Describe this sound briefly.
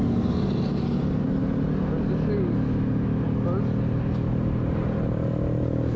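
Honda Grom's small single-cylinder engine running while riding in city traffic, its pitch rising and falling with throttle and gear changes, over steady wind and road rumble.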